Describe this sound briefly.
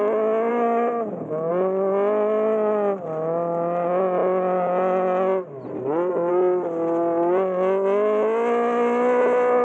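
Datsun 1600 (P510) rally car's engine driven hard on a gravel lap. The revs climb and drop again and again, with several sudden lifts off the throttle, and the induction and exhaust sound is heard together.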